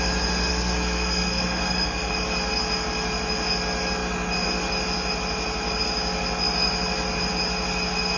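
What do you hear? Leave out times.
Amada CTB400 vertical bandsaw's blade drive running at a steady speed: a steady whine of several tones over a low hum.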